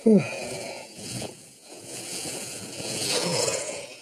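A man snoring and snorting in his sleep: a loud snort that drops sharply in pitch, then quieter breathy snores with a low falling grunt near the end.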